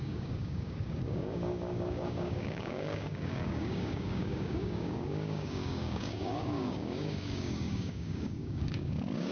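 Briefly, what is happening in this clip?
A column of motorcycles riding past at low speed, many engines running at once, their pitches rising and falling as bikes come by and rev.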